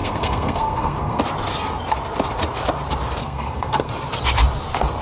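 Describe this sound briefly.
Scattered clicks and knocks of hands fitting hoses in an engine bay.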